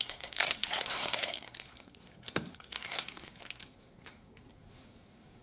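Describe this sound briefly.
Sterile packaging being handled and opened in gloved hands: paper and plastic peel pouches and a paper drape crinkling and tearing in several bursts.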